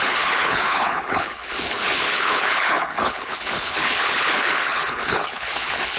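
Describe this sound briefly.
A foam-laden yellow sponge squeezed over and over by rubber-gloved hands in a basin of thick suds.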